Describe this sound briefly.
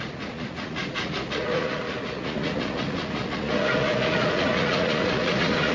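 Steam locomotive sound: fast, even chuffing that fades in and keeps growing louder.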